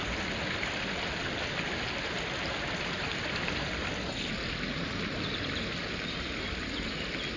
Im Wolfsbachtal an einem kleinen Bach unter einer Fussgängerbrücke. Das Plätschern des Wassers in der waldigen Stille mit Vogelgesang an einem milden Frühlingstag.
In the Wolfsbachtal art a small stream under a pedestrian bridge. The sound of the water in the silence of the forrest with birfds singing at a mild spring day.
Projekt - Stadtklang//: Hörorte - topographic field recordings and social ambiences
Essen, Germany, 18 April 2014, 17:30